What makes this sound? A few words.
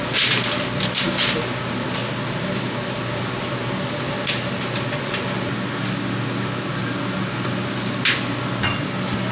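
aluminum foil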